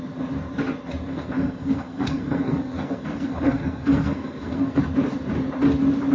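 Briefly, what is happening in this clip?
Beko WTK104121W front-loading washing machine tumbling a wet load: a steady motor hum with irregular soft thuds and swishes of clothes and water falling in the drum.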